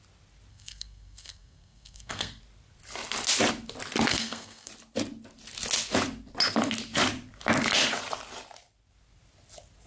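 Crunchy slime crackling and crinkling as hands squeeze and stretch it. A few separate pops come first, then a long run of dense crackling that stops abruptly, followed by a couple of faint ticks near the end.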